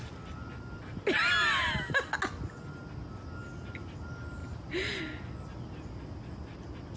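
A woman laughing in a high-pitched burst just over a second in, ending in two sharp short bursts, then a brief softer laugh a few seconds later.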